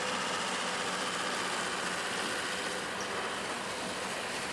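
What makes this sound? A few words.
train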